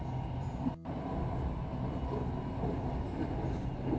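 SRT Red Line electric commuter train running, heard from inside the car as a steady low rumble, with a brief break in the sound about a second in.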